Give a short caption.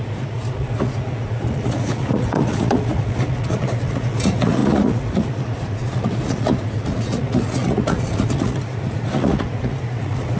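Hand work on a car's rear fender liner and its fasteners: scattered short clicks and knocks of plastic and small metal parts over a steady low hum.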